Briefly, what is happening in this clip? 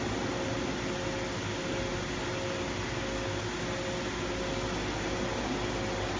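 Steady hum of ventilation and machinery in a factory hall.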